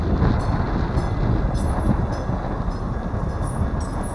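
Denver RTD light-rail train rolling through a street grade crossing: a steady rumble of wheels on rails, with scattered sharp clicks. Wind buffets the microphone underneath.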